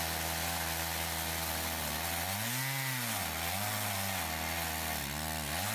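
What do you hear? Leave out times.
Stihl MS880 two-stroke chainsaw, mounted on a chainsaw mill, ripping a slab along a wide willow log.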